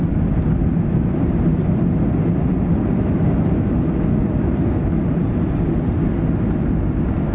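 Airbus A320 landing rollout heard from inside the cabin: a loud, steady low rumble of the engines and the wheels running along the runway as the jet slows with its ground spoilers up.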